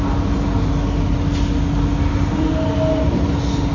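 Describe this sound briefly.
Running noise heard inside the carriage of an SMRT C151B electric train on the move.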